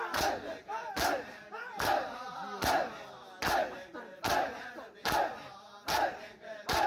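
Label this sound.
chest beating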